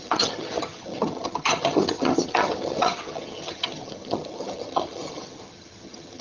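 Kreg router table fence being tightened by hand: irregular light clicks and knocks as its locking knobs are turned and the fence parts shift and seat.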